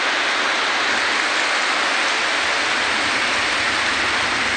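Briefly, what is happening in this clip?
Torrential rain pouring down steadily, a dense, even hiss of water striking the ground.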